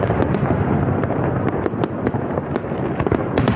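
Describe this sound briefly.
Fireworks display: a continuous barrage of aerial shell bursts, many sharp bangs over a rumbling crackle.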